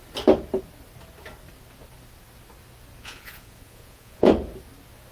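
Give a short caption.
Metal hand tools and engine parts clinking and clanking during the teardown of a Subaru FA20 engine.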